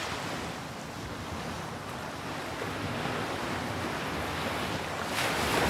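Sea waves breaking and washing on the shore in a continuous rush, with a louder surge about five seconds in.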